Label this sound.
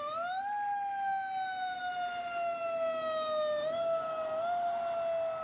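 siren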